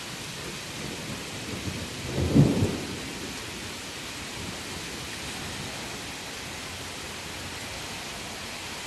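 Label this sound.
thunder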